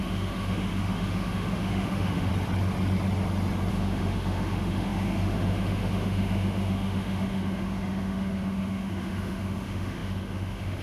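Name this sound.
diesel locomotive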